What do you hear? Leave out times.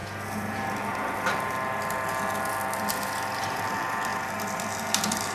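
Electric sugarcane juice machine starting suddenly and running with a steady hum.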